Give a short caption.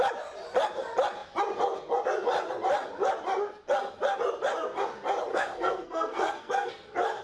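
Several shelter dogs in kennel runs barking at once, a continuous din of overlapping barks with hardly a pause.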